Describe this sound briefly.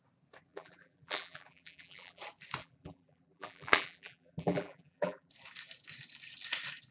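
A trading-card box and its packs being handled: scattered cardboard taps and crinkles.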